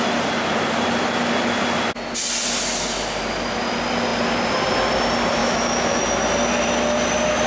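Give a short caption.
Two EMD F40PH-2 diesel locomotives running under load as they pull a long passenger train slowly out of the station: a steady engine drone with a high whine that falls.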